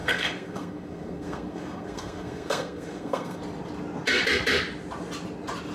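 Yogurt being emptied from its cup into a blender jar: a few scattered taps and scrapes, then a quick run of three sharp knocks, the loudest, about four seconds in.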